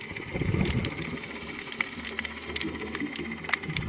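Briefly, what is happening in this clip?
Muffled underwater sound heard through a GoPro housing.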